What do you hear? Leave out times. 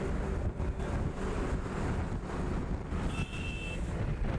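Steady wind buffeting on the microphone and road noise from a motorcycle riding at speed on a highway.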